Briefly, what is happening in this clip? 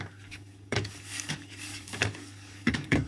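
Clear plastic freezer drawers and shelves of a new Haier refrigerator being handled. A few separate knocks come first.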